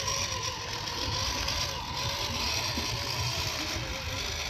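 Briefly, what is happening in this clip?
Electric motor and geared drivetrain of a 1/10-scale RC Jeep Rubicon crawler whirring as it drives, with a faint steady whine.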